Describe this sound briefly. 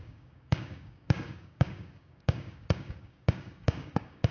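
Daytime fireworks bursting in the air.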